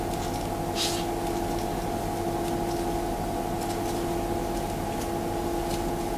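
Steady mechanical hum made of several constant tones over a low mains buzz, with one faint soft tick about half a second in.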